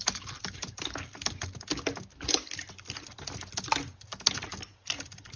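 Clear slime with pearl beads being pressed and stretched by hand, giving dense, irregular sticky clicks and pops.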